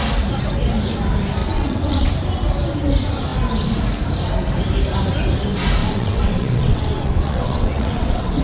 Pernambuco, República Federativa do Brasil - paisagem Escola junto aPraça
h4n 120/120